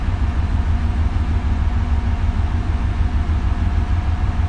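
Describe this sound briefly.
Steady low idling drone of an engine or machine running at a constant speed, with a faint hum of higher tones over it and no change at all.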